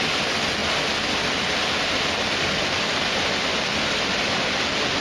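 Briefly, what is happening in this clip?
Water pouring over a small man-made dam spillway into a creek: a steady rush of falling water.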